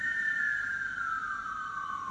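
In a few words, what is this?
whistling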